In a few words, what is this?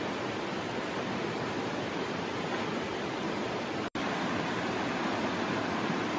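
waterfall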